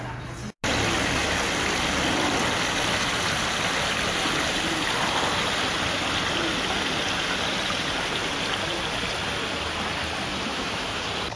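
Steady splash and rush of small fountain jets spraying into a pond. The sound starts suddenly about half a second in, after a brief silence.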